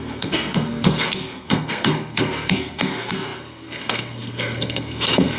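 Farrier's driving hammer striking nails through a steel horseshoe into a horse's hoof: about ten quick, sharp, ringing blows at roughly three a second, then a few lighter knocks near the end.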